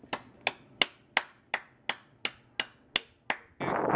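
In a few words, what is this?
hand clapping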